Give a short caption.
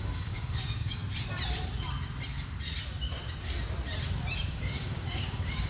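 Small birds chirping repeatedly in short, quick calls over a steady low rumble.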